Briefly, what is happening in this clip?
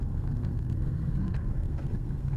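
Steady low rumble of a car driving on a gravel road, heard from inside the cabin: engine and tyre noise.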